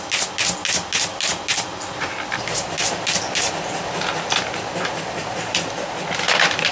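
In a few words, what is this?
cat scratching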